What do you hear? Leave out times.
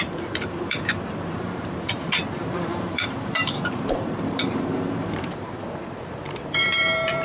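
Metal spoons and forks clinking and scraping against glass plates during a meal, in irregular sharp clicks throughout.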